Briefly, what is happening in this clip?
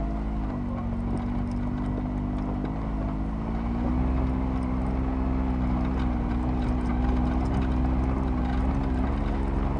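Off-road vehicle engine running under load while driving over sand.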